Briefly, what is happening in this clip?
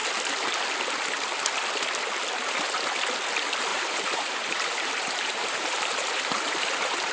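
Running water flowing steadily: an even rushing noise that does not change, with no separate splashes or drops.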